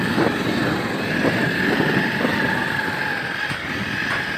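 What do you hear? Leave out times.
Motorcycle running along a rough, rocky dirt road: a steady engine-and-road noise with a faint steady whine, and a few brief knocks and rattles from the bumps.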